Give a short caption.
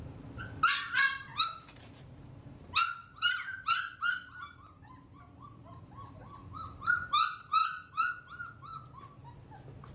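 American Bulldog puppies yelping and whining.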